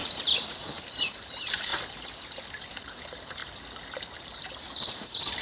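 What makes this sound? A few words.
songbirds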